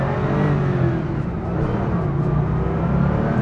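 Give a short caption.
Porsche 993 GT2's air-cooled twin-turbo flat-six heard from inside the cabin, pulling hard under acceleration: its pitch rises again and again and drops back at each gear change, over steady road noise.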